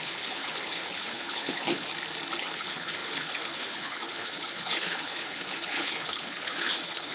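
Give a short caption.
Chicken curry simmering in an aluminium pot on a gas stove, a steady bubbling hiss.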